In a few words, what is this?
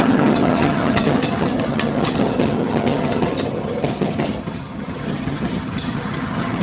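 locomotive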